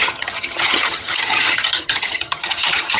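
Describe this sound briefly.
Thin clear plastic blister packaging crackling and snapping as it is torn off its card backing, with small plastic toy cars clicking and knocking together, in a dense run of irregular clicks.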